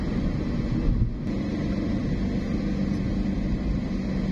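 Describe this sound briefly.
A car on the move: steady engine and road noise, with the engine hum shifting a little in pitch.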